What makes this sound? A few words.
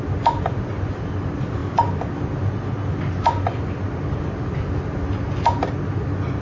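keypad beep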